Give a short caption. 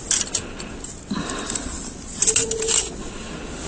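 A few light clicks and clinks of metal dress and shoe clips being handled and set down on a cloth.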